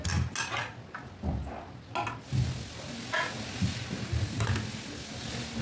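A handful of sharp clinks and taps from a metal spoon and a china plate as pancakes are stacked and syrup is spooned over them, with soft rustling in between.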